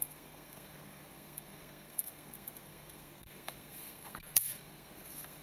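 Miniature stiletto keychain knife being handled in the fingers: a few light metal clicks, then one sharp, much louder click about four and a half seconds in.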